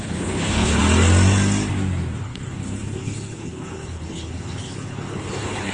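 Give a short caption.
A motor vehicle passing by.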